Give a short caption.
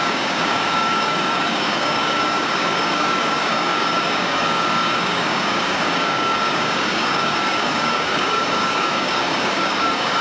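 Steady loud roar of boiler-house machinery running, with a constant high whine over it.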